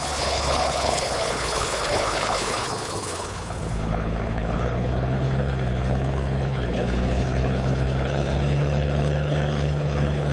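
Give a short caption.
Case IH MX135 tractor's six-cylinder diesel engine running loud and steady.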